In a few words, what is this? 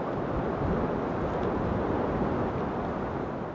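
wind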